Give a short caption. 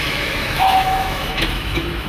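Steam locomotive (GWR 6400 class pannier tank) hissing steam with its fire lit.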